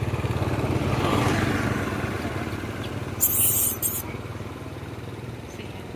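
A baby macaque gives a short, rising-and-falling squealing call right at the start, then a motorcycle engine runs steadily, swelling to about a second in and slowly fading. About three seconds in, a sudden loud hissing noise lasts about half a second.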